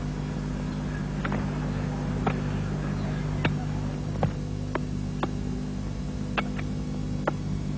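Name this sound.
hum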